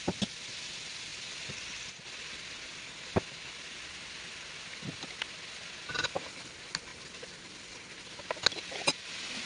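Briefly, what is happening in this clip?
Food sizzling steadily in a hot pot as cabbage is stirred in.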